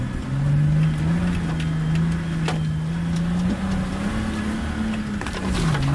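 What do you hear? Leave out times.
Nissan Patrol off-road 4x4's engine revving through a slow maneuver.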